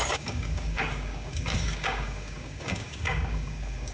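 Jack under the wheel being pumped to lift the spring-less suspension toward full bump: faint, irregular clicks, about one or two a second.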